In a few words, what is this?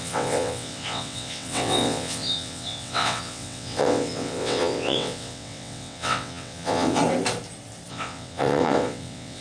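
tongs and pan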